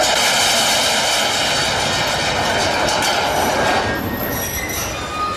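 Heavy iron ball rolling along the steel rails of a scrap-metal machine sculpture's ball run: a steady rolling rumble with high metallic ringing and squeal, easing off about three and a half seconds in.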